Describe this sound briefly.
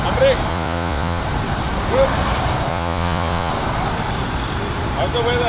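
Steady road traffic at a city junction: cars and a motor scooter running and passing in a continuous rumble.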